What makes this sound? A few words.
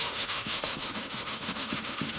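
hand sanding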